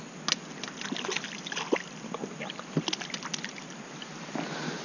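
Hooked crucian carp splashing at the surface beside an inflatable boat as it is played in: scattered small water splashes and ticks, the sharpest about two and three seconds in.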